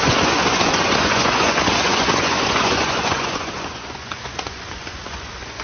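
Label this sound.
rain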